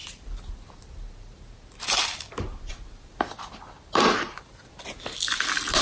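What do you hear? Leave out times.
Small plastic cups of sequins and glitter being handled and shaken out: irregular rustling, rattling bursts broken by sharp plastic clicks and taps.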